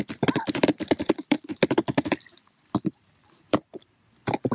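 A female mallard's bill pecking scattered grain off a plastic tub lid: a fast run of sharp clicks for about two and a half seconds, then a few separate clicks.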